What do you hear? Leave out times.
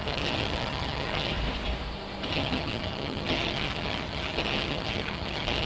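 NOHAB 100 series diesel railcar running along the line: a steady engine drone with a regular clickety-clack from the wheels over the rail joints.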